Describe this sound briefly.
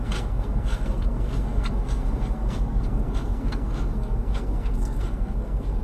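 Close-up mouth sounds of chewing and biting a plant-based cheeseburger and crispy tater tots, with many short crunches and wet clicks scattered through, over a steady low hum.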